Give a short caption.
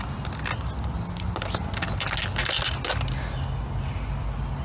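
Glass sample bottles and plastic reagent bottles clinking and rattling against each other in a plastic tub as a hand rummages through them, with a light glassy ring.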